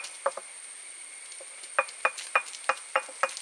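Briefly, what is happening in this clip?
Stone roller of a traditional grinding stone knocking on the stone slab, crushing ginger and garlic, in two runs of quick sharp strikes.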